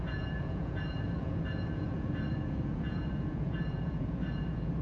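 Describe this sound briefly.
Freight train passing at close range: diesel locomotive engines rumbling.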